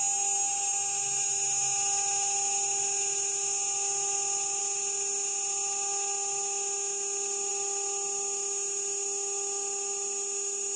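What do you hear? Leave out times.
CNC router spindle at 12,000 RPM driving a 3 mm carbide end mill through half-inch polycarbonate. It makes a steady whine with a strong high hiss of cutting, swelling and easing only slightly.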